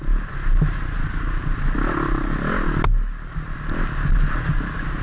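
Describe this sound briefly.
Dirt bike engine running and revving up and down while being ridden over rough trail, with clattering and scraping from the bike and several sharp knocks.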